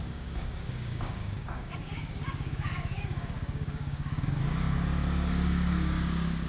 中山路614巷, Shengang Dist., Taichung City - In the alley
In the alley, in the market, Binaural recordings, Sony PCM D100+ Soundman OKM II